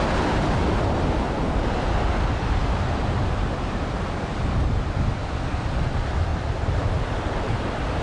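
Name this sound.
ocean waves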